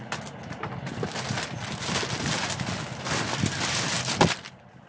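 Thin clear plastic wrapping bag crinkling and rustling as it is pulled off a gaming chair backrest, louder in the second half. A single sharp knock near the end, after which the rustling stops.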